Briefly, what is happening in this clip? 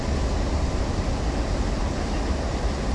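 Steady low rumble inside an Amtrak passenger car.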